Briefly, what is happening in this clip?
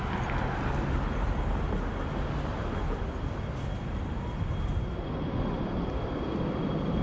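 City street ambience beside a busy road: a steady rumble of traffic, with a faint thin high tone held throughout.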